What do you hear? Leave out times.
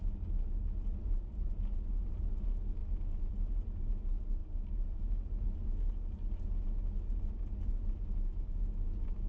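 Chevrolet V8 car cruising on a gravel road: a steady low rumble of engine and road noise.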